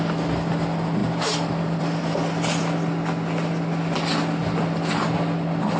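A wet Maltese rolling and rubbing itself on a towel, with four short rushing bursts, the loudest about a second in, over a steady low hum.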